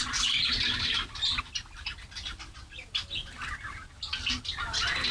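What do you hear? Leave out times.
A group of white Java sparrows chirping with many short, sharp calls, mixed with wings fluttering.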